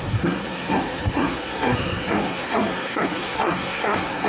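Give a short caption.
Steam locomotive working under steam.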